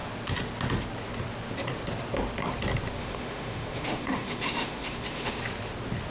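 Irregular small clicks and taps of a screwdriver and metal parts being handled on a small aluminium jig as a screw is tightened down to clamp a steel wire. The sharpest click comes right at the start, another about four seconds in.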